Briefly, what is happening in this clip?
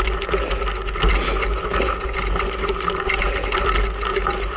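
Bicycle rolling along a gravel road, heard from a handlebar-mounted camera: steady tyre crunch and rattle with scattered sharp knocks and a steady low rumble.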